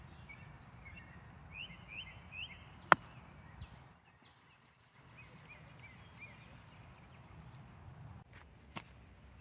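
A junior golf driver striking a ball off the tee: one sharp crack with a brief ring, about three seconds in, the loudest sound here. A fainter second hit comes near the end, and birds chirp in short rising calls around the first hit.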